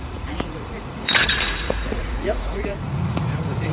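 Baseball bat hitting a pitched ball in batting practice: one sharp crack about a second in that rings briefly.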